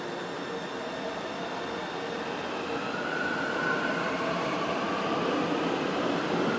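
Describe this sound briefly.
São Paulo Metro Line 1 train pulling out of the station, its traction motors giving a rising whine that climbs in pitch and grows louder as it gathers speed.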